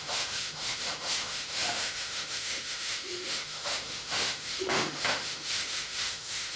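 A whiteboard being wiped clean with quick, faint rubbing strokes, two of them louder a little after four and a half seconds in.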